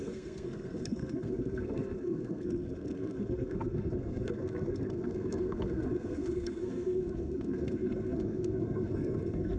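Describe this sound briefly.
Underwater scuba ambience.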